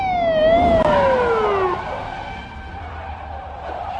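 A siren winding down: one long wail falling steadily in pitch over about two seconds, with a short rise just before the first second, then fading out behind fainter steady tones.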